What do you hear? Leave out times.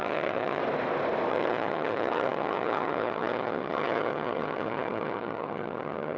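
Airbus A330-300 twin-engine jet airliner passing low overhead.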